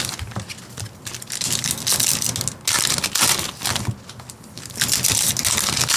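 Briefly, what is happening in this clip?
Foil wrappers of Topps Chrome trading-card packs crinkling and tearing as the packs are handled and ripped open, in irregular bursts.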